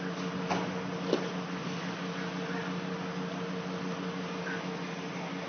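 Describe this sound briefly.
Steady machine hum over a constant hiss, typical of a fire engine's pump running while a hose sprays water onto a burning car.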